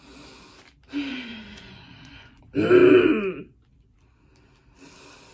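A woman sighing and groaning in frustration. A long sigh falls in pitch, then a louder voiced groan comes about two and a half seconds in, with breathy exhales around them.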